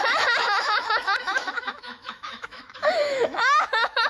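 People laughing hard in quick repeated bursts, dying down after a second or so, then breaking out again about three seconds in.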